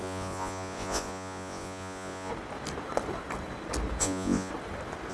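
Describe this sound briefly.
Close-miked eating by hand: chewing and mouth sounds.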